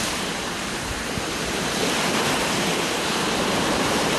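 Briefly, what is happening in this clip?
Small sea waves breaking and washing up a sandy beach.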